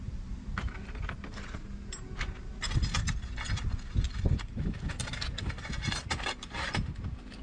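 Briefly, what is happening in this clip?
A screwdriver scraping and prying at the rusty iron parts of an antique scale, with irregular metal clicks and clinks against the metal pan and small chain links jangling, over a low steady rumble.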